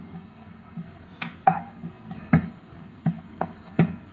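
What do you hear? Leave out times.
Wooden rolling pin rolling out dough on a round wooden board, giving about ten sharp, irregular wooden knocks.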